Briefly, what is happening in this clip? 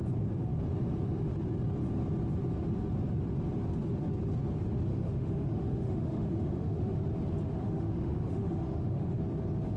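Steady in-cabin noise of a Boeing 777-300ER descending toward landing: the deep, even rush of its GE90 engines and the airflow over the fuselage, with faint steady engine tones above it.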